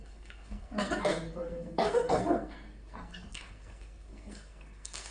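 A person coughing twice, about a second apart, over the small clicks and rustles of people eating by hand.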